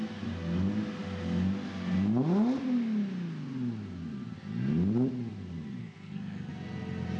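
Mercedes CLS 350 V6 free-revving through a MagnaFlow cat-back exhaust with X-pipe. The engine is blipped up and let fall back several times, its pitch rising and dropping with each rev, with the sharpest revs about two and five seconds in.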